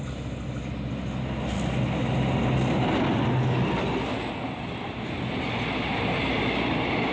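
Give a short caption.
Alsthom ADD diesel-electric locomotive approaching and passing close by.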